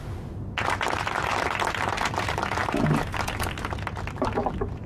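An audience clapping, starting suddenly about a second in and thinning out near the end.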